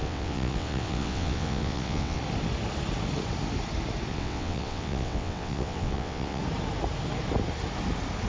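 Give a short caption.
Motorbike-heavy street traffic heard while riding along: a steady low rumble of engines and road noise, with wind on the microphone.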